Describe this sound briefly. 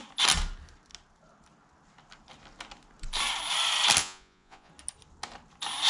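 Red Milwaukee cordless power tool running bolts into the front of an LQ4 V8 block beside the timing chain.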